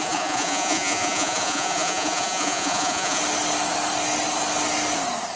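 Electric heat gun running steadily, a blowing rush with a fan hum, as it shrinks heat-shrink tubing onto a cable. It is switched off near the end and its hum drops and dies away.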